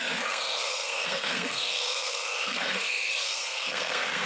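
Wheels of a toy school bus rolling over a hardwood floor as a hand pushes it along, a steady, noisy rush that comes and goes unevenly.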